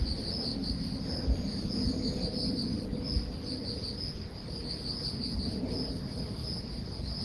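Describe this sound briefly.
Insects chirring steadily in a high, pulsing trill over a low background rumble.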